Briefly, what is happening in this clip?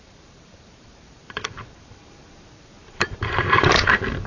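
Handling noise from fishing tackle and the boat close to the camera: a few clicks.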